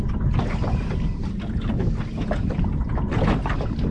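Wind buffeting the microphone over water lapping against the hull of a small aluminium boat, with irregular small knocks and ticks.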